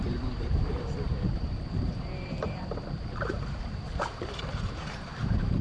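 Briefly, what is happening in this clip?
Water lapping and splashing against a bamboo raft drifting down a river, with wind rumbling on the microphone. A thin steady high tone runs underneath.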